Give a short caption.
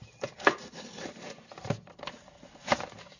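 Clear plastic blister packaging crinkling and crackling as it is slit along its edge with a small metal blade and pried apart, in irregular clicks and scratches.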